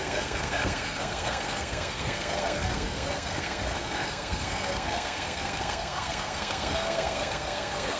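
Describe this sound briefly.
John Deere compact utility tractor's diesel engine running steadily at low revs, with faint voices in the background.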